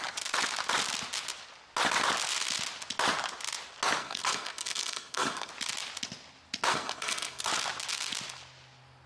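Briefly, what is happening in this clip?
A 500-gram consumer fireworks cake firing.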